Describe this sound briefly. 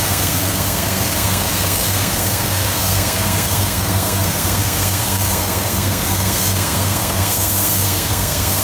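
Gravity-feed paint spray gun hissing as compressed air atomises paint onto a car's quarter panel.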